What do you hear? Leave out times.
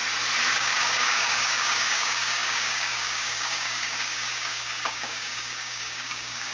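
Chicken pieces deep-frying in hot oil in a wok.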